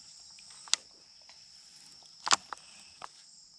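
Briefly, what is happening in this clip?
Insects trilling steadily at a high pitch over the pond.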